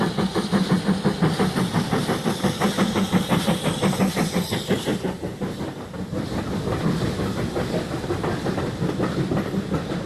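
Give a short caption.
Steam train passing close by.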